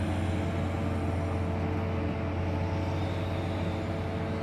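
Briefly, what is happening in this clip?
Diesel engines of tracked hydraulic excavators running steadily, with a low even hum and a few knocks and clanks.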